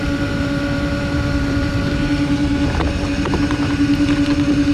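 A steady mechanical hum, like a small motor running, over wind rumble on the microphone. A sharp click comes about three seconds in, followed by a few faint ticks.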